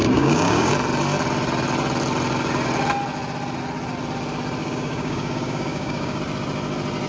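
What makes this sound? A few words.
truck engine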